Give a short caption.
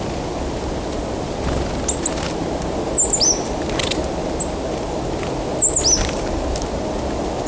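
Small songbirds calling.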